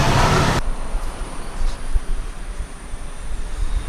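Outdoor noise beside a road: a steady hiss with traffic rumble that cuts off abruptly about a second in, leaving an uneven low rumble.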